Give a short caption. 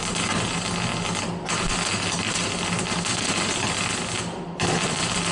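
MIG welder arc crackling as a zinc-coated steel brace is welded into a car bodyshell.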